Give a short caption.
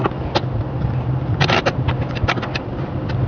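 Fingers and fingernails picking at the sticker and plastic filler caps on top of a small Yuasa 6N4-2A-5 battery, making scattered faint clicks and scratches.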